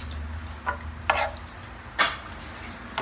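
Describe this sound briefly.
A spoon clinking against dishes during a meal.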